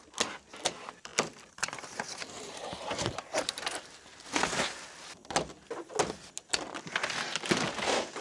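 Handling noise from large framed solar panels being lifted off a pallet: a scattered run of sharp knocks and clicks mixed with short scraping and rustling sounds.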